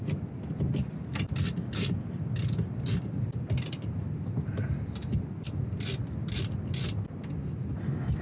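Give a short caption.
Screwdriver turning terminal screws on a wiring bus bar, with irregular sharp clicks and scraping of metal as ring-terminal wires are fastened.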